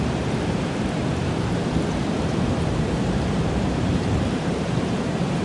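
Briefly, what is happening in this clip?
Strong wind and rain: a steady rushing noise, heaviest at the low end.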